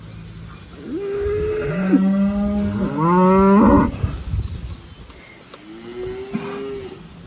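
Beef cattle mooing: one call ends just as the sound begins, then several cows call over one another for a few seconds, and one fainter moo comes near the end.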